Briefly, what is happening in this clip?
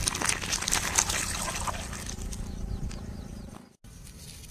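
Thin plastic cups of red drink crushed under a car tyre.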